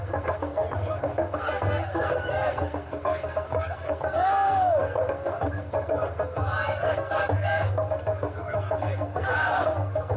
near Morschenich, Hambacher Forst, Deutschland - sound of demonstration
sound of the nearby demonstration against the deforestation of the remains of this forest (Hambacher Forst), in order for German energy company RW Power to exploit lignite resources in this area
(Sony PCM D50)